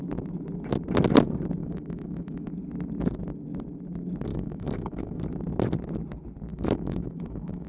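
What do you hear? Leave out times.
Mountain bike rolling along a dirt singletrack, picked up by a camera mounted right by the front tyre: a steady rolling noise from the knobby tyre and bike, broken by frequent sharp rattles and knocks as it goes over bumps.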